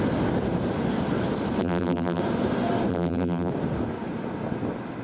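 Freight train of tank cars and boxcars rolling past, steel wheels running on the rails in a steady, dense rumble that eases a little about three and a half seconds in.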